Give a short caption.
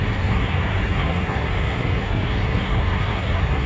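Steady low rumble of semi-trucks, with a few brief sharp clicks.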